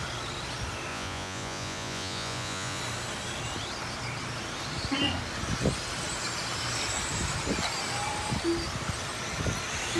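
Electric 2WD stock RC buggies running on a dirt track: a faint whine of motors rising and falling over steady background noise, with a few light knocks in the second half.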